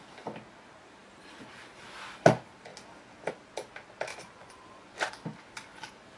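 A small wooden box with a brass latch and corner caps being handled on a table: one sharp knock about two seconds in as it is gripped and set against the tabletop, then a run of small clicks and taps as the metal clasp is worked and the lid eased open.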